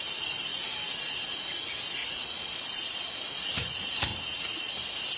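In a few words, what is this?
insects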